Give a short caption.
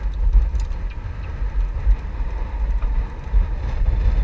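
Steady rush of gale wind and sea with wind buffeting the microphone, and a few light knocks.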